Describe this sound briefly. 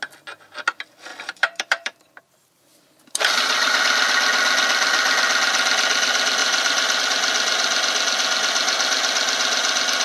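Oil-film friction testing machine: after a few clicks.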